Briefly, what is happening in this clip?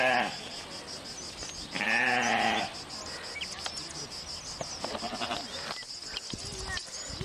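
Chamois bleating.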